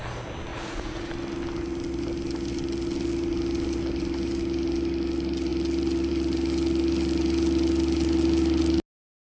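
A steady low drone with a held tone, a deeper hum and hiss, slowly swelling and then cutting off abruptly near the end.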